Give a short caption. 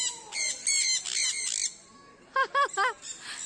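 A flock of birds in a bird-park aviary chattering and squawking, with rapid high-pitched calls that come in bursts and short lulls between them.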